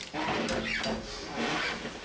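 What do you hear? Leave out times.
Wire whisk stirring a creamy broth in a pot: liquid swishing and sloshing, with a few light clicks of the whisk against the pot. The flour is being whisked in to thicken the broth.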